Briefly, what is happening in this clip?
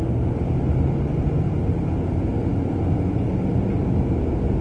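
Steady whir of a hovering camera drone's propellers, several constant pitches held over a low rumble.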